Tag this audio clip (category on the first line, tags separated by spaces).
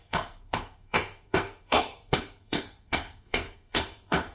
Sound effects > Human sounds and actions
Applause FR-AV2 Rode Solo-crowd Applaud indoor XY person individual clapping solo NT5 Applauding AV2 Tascam clap